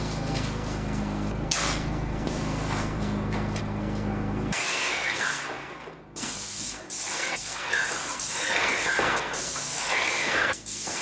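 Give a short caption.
Paint spray gun spraying wall paint in repeated hissing bursts as the trigger is pulled and released.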